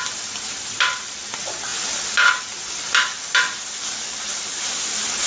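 Sliced onions, beef and chicken strips sizzling on a steel plow-disc griddle, with a metal spatula scraping and clacking against the steel about seven times as the onions are stirred.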